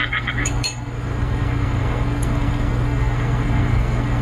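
A brief stifled laugh in the first second, then a steady low electrical machine hum with a constant pitch that fills the room.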